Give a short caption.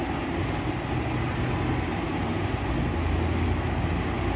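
Steady low rumbling background noise, with no clear events in it.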